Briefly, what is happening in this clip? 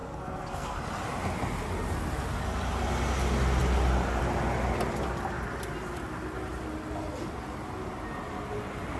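Road traffic going by.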